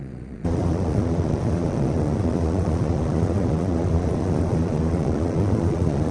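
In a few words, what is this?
rushing water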